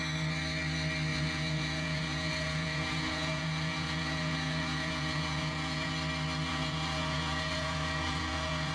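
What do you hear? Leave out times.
Loud, steady amplified drone: many held tones layered into a dense, buzzing wall of sound, played on an electric guitar laid flat and fed through effects pedals. It keeps going without a break or a beat.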